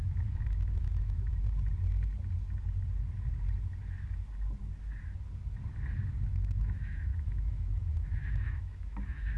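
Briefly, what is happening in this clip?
Outboard motor running steadily, a deep, even rumble with wind and water noise over it.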